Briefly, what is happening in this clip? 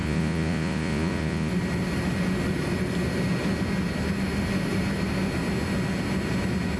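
Steady cabin hum inside a Boeing 787-9 airliner with several fixed tones.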